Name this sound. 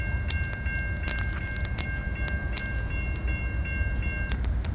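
crossing bell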